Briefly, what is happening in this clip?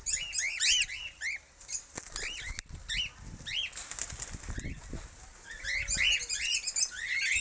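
A flock of cockatiels chattering, with many short, overlapping high chirps throughout and low rumbling bursts underneath.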